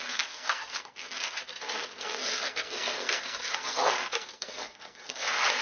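Inflated latex twisting balloons, a white 160 and a blue 260, rubbing against each other and against the hands as an ear twist is worked into the bracelet base: a dense, uneven rustle of latex handling.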